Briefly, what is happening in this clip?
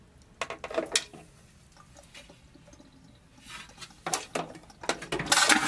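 Cruise-ship vacuum toilet: a few clicks and knocks as the lid is handled.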